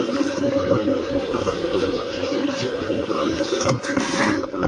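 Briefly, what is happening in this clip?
Bedding and clothes rustling and being handled, with a few sharp knocks, over a steady mechanical hum that holds one constant tone throughout.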